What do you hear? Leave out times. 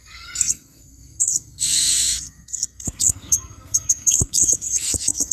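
Female blue-crowned hanging parrots (serindit) calling: bursts of shrill, very high-pitched chirps, with a few longer, harsher screeches mixed in.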